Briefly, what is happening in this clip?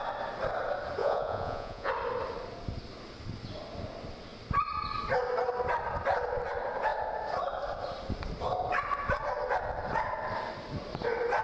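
Several dogs barking, their voices overlapping almost without pause, with a couple of brief lulls.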